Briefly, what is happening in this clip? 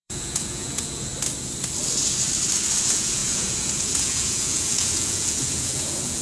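Stretch-wrapping machine running as it winds plastic film around a pallet load.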